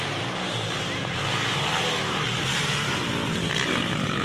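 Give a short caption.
Dirt bike engines revving and changing pitch as motocross bikes race past on a dirt track.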